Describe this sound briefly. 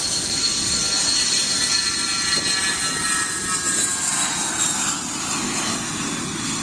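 Aircraft engines running close by: a steady loud rumble.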